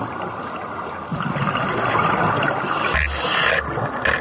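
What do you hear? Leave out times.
Scuba regulator breathing underwater.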